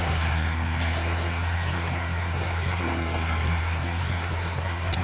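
Old Ford farm tractor's engine running steadily at an even speed, a loud low drone, with a single faint click near the end.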